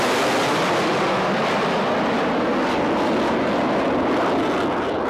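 Loud jet roar of U.S. Navy F/A-18 Hornets with twin turbofan engines passing low overhead, holding steady and easing off slightly near the end.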